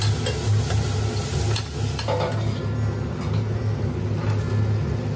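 Sliced mushrooms sizzling in butter in a stainless steel pan while being stirred with a metal spoon, which scrapes and clicks against the pan, over a steady low hum. There is a brighter clatter of metal about halfway through.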